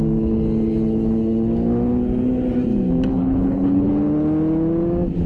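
Superbike engine running under way, its pitch rising steadily as it speeds up, then dropping abruptly about five seconds in.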